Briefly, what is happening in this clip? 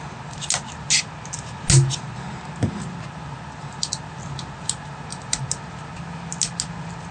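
Plastic LEGO-compatible bricks being pressed and snapped together by hand: dozens of sharp, irregular clicks over a faint steady hum.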